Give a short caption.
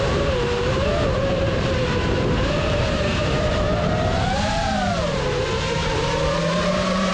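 FPV drone's motors and propellers whining steadily.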